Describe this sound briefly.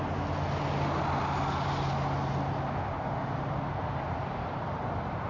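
Airbus A330 airliner on final approach.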